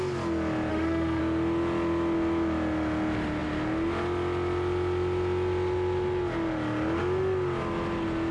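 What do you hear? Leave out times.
Jet sprint boat's engine, heard from the cockpit.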